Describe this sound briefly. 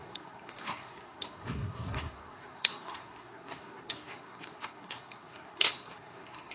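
A person chewing and crunching tortilla chips loaded with nacho dip: sharp crunches throughout.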